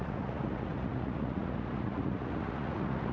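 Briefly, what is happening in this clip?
Steady road noise of a car driving at freeway speed: tyre roar and wind rush.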